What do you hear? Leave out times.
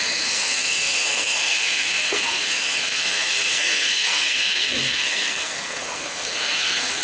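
Sprite poured from a plastic bottle into plastic popsicle molds, fizzing as it fills them.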